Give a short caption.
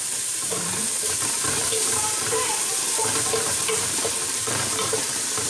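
Diced onion and green bell pepper sizzling in hot oil in an aluminium stockpot, stirred with a wooden spatula that clicks and scrapes against the pot.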